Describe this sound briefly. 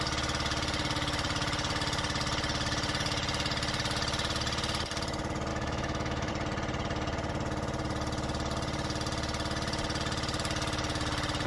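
Motorized outrigger boat's (bangka's) engine running steadily at a constant speed, with a low, even drone.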